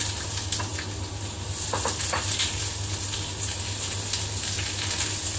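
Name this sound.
frying pan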